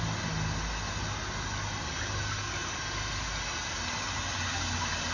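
Steady rushing hiss from a radiator pressure-test rig as air or water is let through, with a low hum beneath; it cuts off suddenly at the end.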